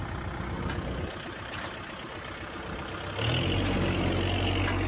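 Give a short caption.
Kubota MU4501 tractor's four-cylinder diesel engine running steadily under load while pulling a ridging implement through the soil, with a thin whine above the engine note.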